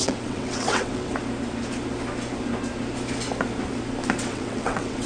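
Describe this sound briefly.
Steady low hum with scattered small clicks and taps.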